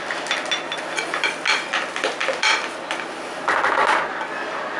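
A spatula scraping and tapping against a glass mixing bowl as thick batter is scraped out into a silicone cake mould: a few light, scattered clicks, then a quick run of taps about four seconds in.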